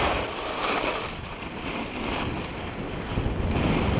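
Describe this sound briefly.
Loud rushing noise of skiing downhill.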